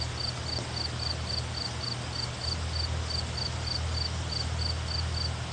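A cricket chirping, faint and evenly paced at about four high chirps a second, over a low steady hum.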